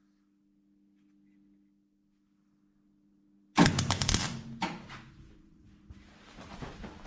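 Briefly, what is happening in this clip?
Electric welder tacking steel in short bursts of arc crackle.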